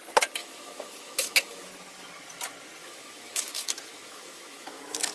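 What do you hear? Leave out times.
Kitchen handling sounds: light clicks and knocks of things being set down and moved about.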